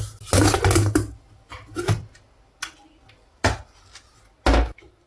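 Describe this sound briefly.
Stainless-steel pressure cooker lid being twisted open and lifted off.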